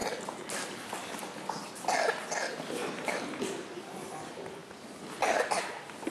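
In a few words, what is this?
cough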